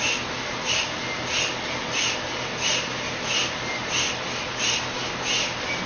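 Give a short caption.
Handheld air pump squeezed over and over to inflate an exercise ball through a hose.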